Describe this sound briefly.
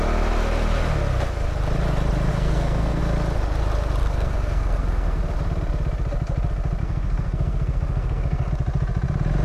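KTM 390 Adventure's single-cylinder engine running as the bike is ridden.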